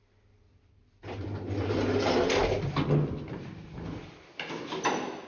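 Passenger lift's automatic car doors sliding open with a loud rattle that starts suddenly about a second in, over a low hum, ending with a sharp clack near the end as they stop.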